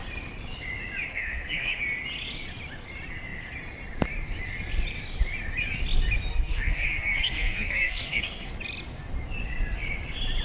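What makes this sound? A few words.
bird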